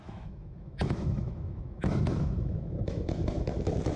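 Fireworks display opening: a low rumble of firing, a loud bang about a second in and another about two seconds in, then a rapid string of sharp cracks near the end as ground fountains and comets fire.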